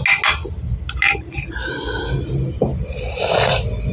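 Metal spoon clicking and scraping as mashed banana is scooped up for feeding: a few quick clicks in the first half second, another about a second in, and a short hissing scrape about three and a half seconds in.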